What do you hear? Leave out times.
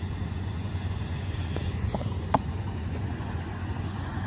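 Engine of a rail-mounted track maintenance machine running as it travels along the track toward the listener.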